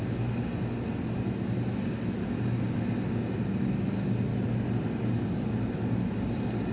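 A steady low mechanical drone with no change in pitch or level.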